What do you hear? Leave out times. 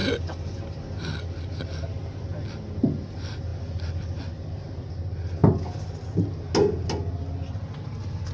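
A few scattered metal knocks and clanks as someone climbs onto the steel body of a motor grader and handles tools, over a steady low hum.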